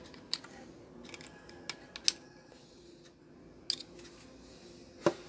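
Light clicks and taps of a plastic oil bottle and electric fan motor parts being handled while the motor shaft and bushing are oiled: about five sharp clicks spread over a few seconds, over a faint steady hum.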